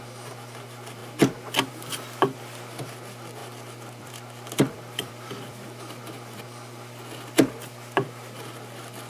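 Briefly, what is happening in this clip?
A wide chisel pushed by hand, paring thin shavings from a wooden rifle buttstock: about ten short, sharp cuts at uneven intervals, over a steady low hum.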